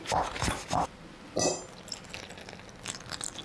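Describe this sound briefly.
A plastic bowl scraper mixing flour and dough in a stainless steel bowl.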